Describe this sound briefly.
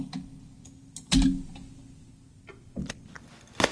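Mostly near silence: a faint Foley track with a few soft, separate taps.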